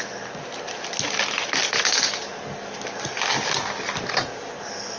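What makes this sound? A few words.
crab shell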